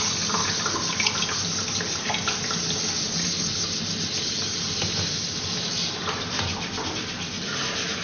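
Handheld shower head spraying water over a cat and into a plastic tub: a steady hiss of running water with scattered small splashes.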